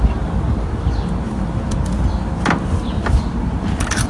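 Low steady outdoor rumble with one sharp click about two and a half seconds in and a few lighter clicks soon after, as an overfender panel is held and shifted against a car's rear quarter panel.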